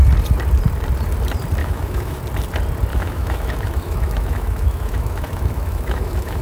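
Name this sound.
bicycle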